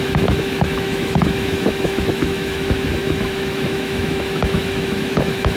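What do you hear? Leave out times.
Fireworks exploding.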